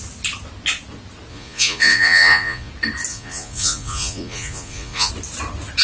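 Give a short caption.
Spoons and chopsticks clicking and scraping against bowls on a metal tray.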